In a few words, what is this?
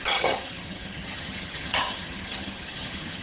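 spoon stirring pan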